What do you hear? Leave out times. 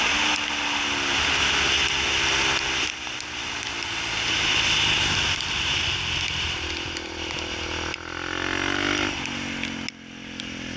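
Motorcycle engine at full ride on a track, its pitch repeatedly climbing under throttle and dropping on gear changes and braking for corners, over a steady rush of wind and road noise.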